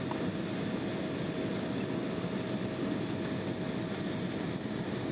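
Jet airliner cabin noise in flight, heard from inside the cabin: a steady, even rush of engine and air noise with a faint steady whine running through it.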